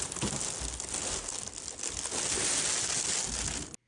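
Close rustling and crinkling handling noise, cloth brushing against a handheld phone's microphone, full of small clicks and loudest about three seconds in. It cuts off abruptly about four seconds in.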